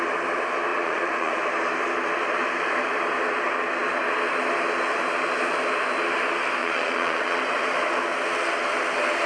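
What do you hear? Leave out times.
An ATR 72-500's twin Pratt & Whitney PW127 turboprop engines and spinning propellers running steadily at taxi power. A loud even hum with several held tones over a hissing rush.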